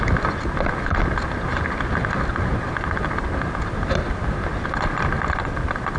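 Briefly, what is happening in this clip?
Mountain bike ridden fast over a bumpy dirt track: a steady rumble of tyres and wind on the microphone, with the bike rattling and knocking sharply over bumps. The loudest knock comes late on.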